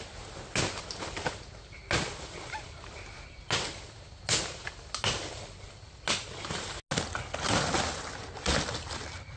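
Repeated chopping blows: about nine sharp strikes, roughly one a second at an uneven pace.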